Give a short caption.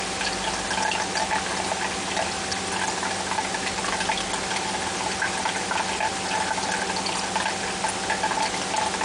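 Seawater aquarium's pump running with water circulating: a steady hum under trickling water and many small irregular crackles.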